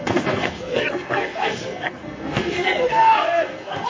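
Overlapping voices of spectators calling and chattering around a boxing ring during an amateur bout, with a few short knocks near the start.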